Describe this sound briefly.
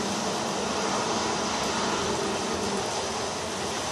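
Steady outdoor weather noise of rain and wind over the sea with surf.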